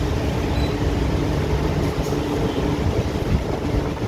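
Steady low rumble and electrical hum of an MTR Q-Train metro car standing at the platform, heard from inside the car by the doors.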